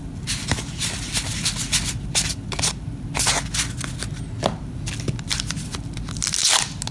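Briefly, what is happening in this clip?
A 1991 Donruss baseball card wax pack being torn open by hand.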